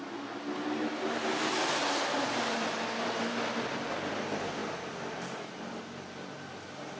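A car engine idling steadily, with a louder rush of noise about one and a half seconds in.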